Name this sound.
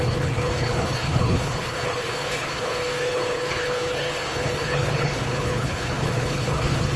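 room hum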